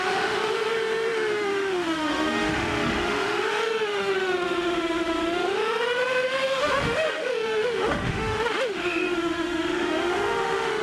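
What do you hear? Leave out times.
Sunnysky 2300kv brushless motors of an HMB 235 racing quadcopter whining in flight, heard from on board, their pitch rising and falling with the throttle. The pitch dips sharply and climbs back several times as the throttle is chopped and punched.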